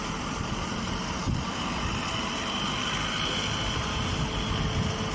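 Hydraulic straw baler's power unit running steadily, a low mechanical rumble with a faint high whine, with some wind noise on the microphone.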